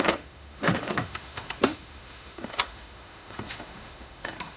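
A handful of sharp knocks and clicks, most in the first two seconds, as the loose plastic intake plenum of a 2.7 V6 is handled and turned over, its loosened bolts knocking in their holes.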